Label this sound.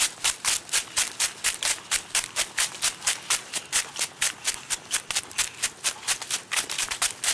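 footsteps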